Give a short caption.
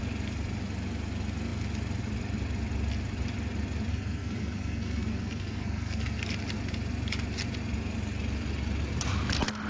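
A car engine runs with a steady low rumble.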